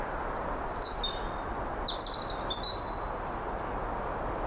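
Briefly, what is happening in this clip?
Small birds chirping in short, scattered high notes over a steady rushing background noise, with light footsteps on the towpath.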